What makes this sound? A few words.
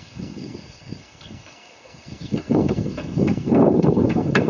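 insect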